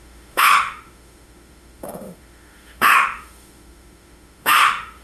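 Small dog barking: three loud, sharp single barks spaced about two seconds apart.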